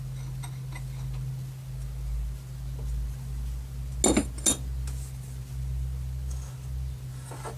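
Two sharp metallic clinks about half a second apart, midway through, from steel tools being handled at an old lathe's chuck and slide, over a steady low hum. Fainter small tool rattles come before them and again near the end.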